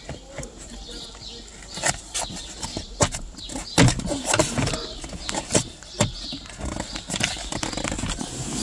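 Hand-handling noises of car interior parts: scattered clicks and knocks as a wiring plug is pushed onto a 12-volt power outlet and the hard plastic console trim holding it is moved, with the sharpest knock about three and a half seconds in.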